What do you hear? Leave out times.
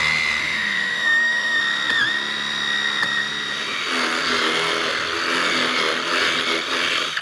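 Power drill boring holes into a dead tree trunk: a steady motor whine that dips in pitch each time the bit bites into the wood.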